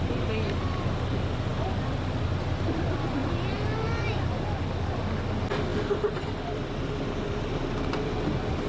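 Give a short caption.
Steady low rumble and road noise of a moving vehicle, with people talking in the background.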